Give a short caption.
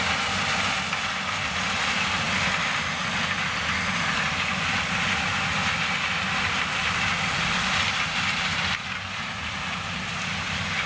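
Claas Lexion 760 TT combine harvester cutting and threshing maize with a nine-row Geringhoff corn header: loud, steady drone of the engine and threshing machinery working under load.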